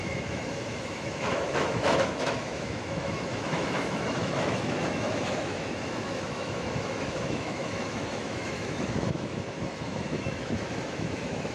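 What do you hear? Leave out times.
Freight train of tank wagons rolling past, the wheels clattering over the rail joints in a steady, continuous rumble.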